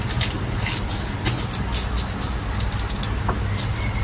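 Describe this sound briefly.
Large kitchen knife chopping young baby corn on a plastic cutting board.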